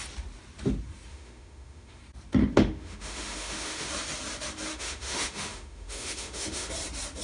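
Cloth rubbing wax medium over a watercolor mounted on a wooden cradled board, a steady rub in circular strokes that starts in earnest about three seconds in. Two low thumps come before it, about a second and nearly three seconds in.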